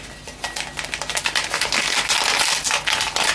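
Drink-mix sachet crinkling as it is shaken and powdered hot chocolate mix pours out of it into a glass mug. It is a dense run of small crackles starting about half a second in.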